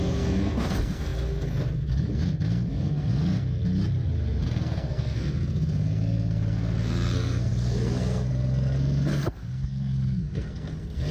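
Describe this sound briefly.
Demolition derby car's engine heard from inside the cabin, revving hard and dropping back again and again as it drives and reverses, with sharp bangs and metal clatter from collisions.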